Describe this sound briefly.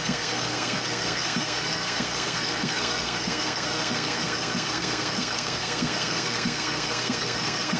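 Metal lathe running steadily while a tool takes a turning cut along a tube. Under the steady machine noise and a high whine there is a faint, fast, even ticking.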